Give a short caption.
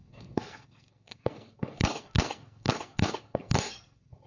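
Revolver shots fired two-handed in a practical shooting stage.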